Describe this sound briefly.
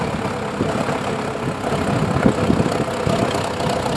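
Zetor 7211 tractor's diesel engine running steadily under load as it drives a snowblower cutting through and throwing snow.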